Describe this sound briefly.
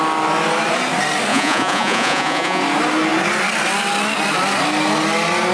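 Several radio-controlled touring cars racing together, their high-pitched motors overlapping and rising and falling in pitch as they accelerate and slow through the corners.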